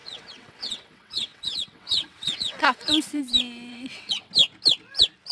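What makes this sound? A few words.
chick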